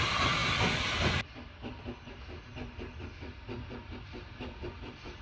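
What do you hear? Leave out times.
Saddle-tank steam locomotive hauling coaches past at close range, running with steam escaping.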